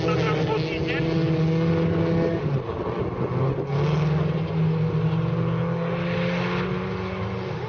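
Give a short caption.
Several race cars' engines revving hard on a gravel track, their pitch climbing and dropping with throttle and gear changes as they race.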